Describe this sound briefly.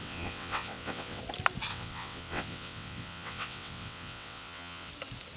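Battered small fish frying in oil in a wok over a wood fire, with scattered sharp pops and crackles.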